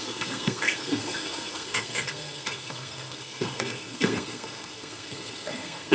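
Chicken and potatoes sizzling as they fry in an aluminium pot, stirred with a steel ladle that knocks and scrapes against the pot several times; the loudest knock, near the end, rings briefly.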